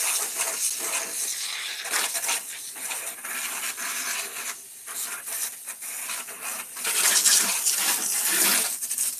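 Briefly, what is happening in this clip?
Water spraying from a pistol-grip garden hose nozzle onto a lawnmower and wet concrete: a hissing, splashing spray that comes and goes as the nozzle is squeezed and re-aimed.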